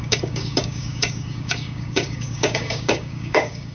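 Irregular sharp taps or knocks, roughly two a second, over a steady low engine-like hum.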